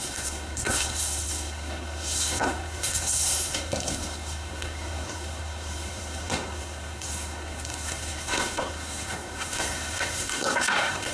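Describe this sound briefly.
Paper and card being rubbed and handled by hand, with scattered short scrapes and taps.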